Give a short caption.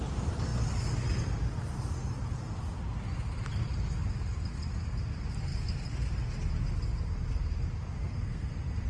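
Steady outdoor rumble, heaviest in the low end, with a faint hiss above it and no clear breaks or single events.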